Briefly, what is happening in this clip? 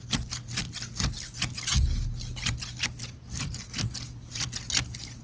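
Long-handled hedge shears snipping through grass and weeds.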